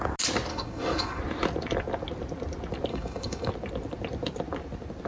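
A man drinking from a plastic water bottle: faint swallowing and small clicks and crinkles of the bottle. A single sharp click comes about half a second in.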